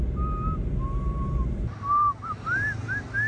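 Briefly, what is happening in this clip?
A whistled tune of short swooping and held notes.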